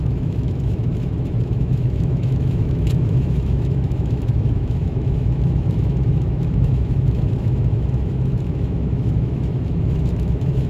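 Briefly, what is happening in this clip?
Steady low drone of a vehicle's engine and tyres heard from inside the cab while driving at highway speed on wet pavement.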